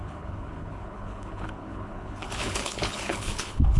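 Plastic packaging crinkling as hands pull a boxed product out of a thin plastic bag and bubble wrap. It starts about halfway through and grows busier and louder toward the end.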